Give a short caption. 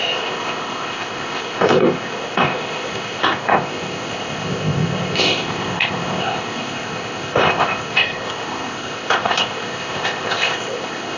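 Scattered metal clinks and knocks from a rear disc brake being taken apart: the caliper is lifted off and the pads and their clips are pulled from the caliper bracket.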